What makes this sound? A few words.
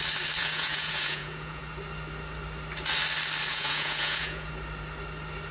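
welder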